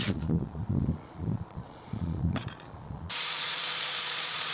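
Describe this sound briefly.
Electric drill boring holes through a small piece of steel plate for a clutch-hose bracket.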